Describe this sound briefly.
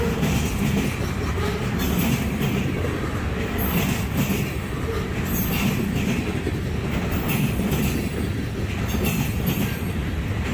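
Freight cars of a garbage train, carrying open-top trash containers, rolling past steadily. Steel wheels rumble continuously on the rail, with repeated sharp clicks as the wheelsets pass over rail joints.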